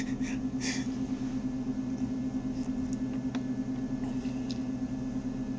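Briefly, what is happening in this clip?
Steady low hum of several held tones.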